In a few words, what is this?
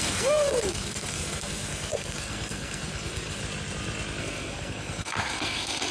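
falling tree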